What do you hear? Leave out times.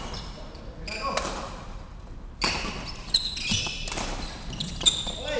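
Badminton rallies: sharp racket strikes on the shuttlecock, coming at irregular intervals, with players' voices calling out now and then between shots.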